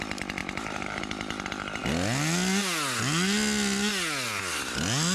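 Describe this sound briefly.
Husqvarna T540 XP Mark III top-handle two-stroke chainsaw.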